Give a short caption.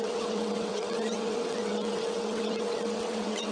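Diesel engines of heavy piling and excavating machinery running steadily.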